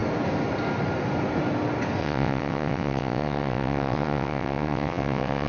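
Indoor amusement ride running, a steady mechanical rumble as the car rolls along, over the din of a large hall.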